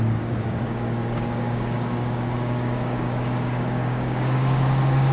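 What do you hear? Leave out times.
Turbocharged Nissan GA16DE 1.6-litre four-cylinder engine heard from inside the cabin on a drive.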